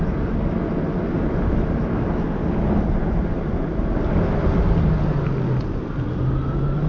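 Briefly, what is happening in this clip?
Lyric Graffiti e-bike riding along, with steady wind rush on the microphone and the electric motor's thin whine over it. The whine's pitch drifts slowly with road speed.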